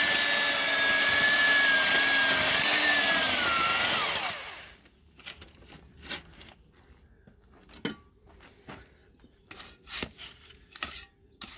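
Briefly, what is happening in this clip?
Handheld electric paddle mixer with a twin whisk running, its motor whining steadily with slight dips in pitch as it churns slaking quicklime and sand in a galvanised metal dustbin.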